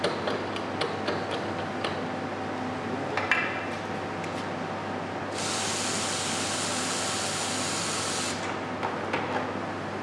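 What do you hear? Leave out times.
Cordless drill driving out the fixings on an industrial vacuum cleaner's motor head, in several runs.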